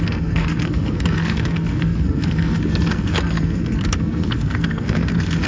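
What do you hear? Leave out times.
Steady low engine rumble on an airport apron, from aircraft and ground vehicles, with a constant low hum and a few faint clicks.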